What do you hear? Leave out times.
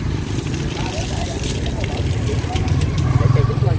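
Street traffic.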